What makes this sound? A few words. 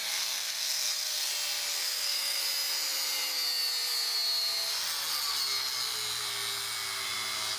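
angle grinder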